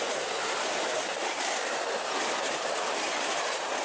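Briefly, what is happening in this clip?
Amtrak passenger train cars, bilevel Superliners among them, passing close at speed: loud rushing and wheels clattering over the rails.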